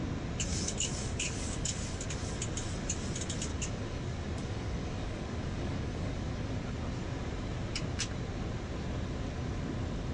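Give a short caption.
Steady cockpit noise of a Boeing 737-8 MAX in flight, made of airflow and engine sound, during the descent.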